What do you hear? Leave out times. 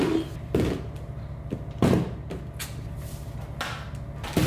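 A series of about seven separate knocks and thuds: kitchen cupboard doors opening and closing and ingredient containers being set down on the counter while ingredients are gathered.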